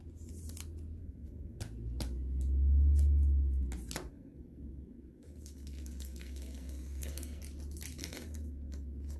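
Foil trading-card pack being torn open and its wrapper crinkled, with scattered sharp clicks and rustling of cards being handled. A low rumbling bump swells and fades around three seconds in, the loudest thing here.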